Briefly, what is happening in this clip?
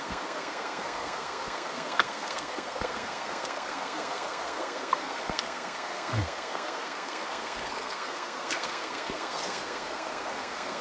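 Creek water running steadily over rocks.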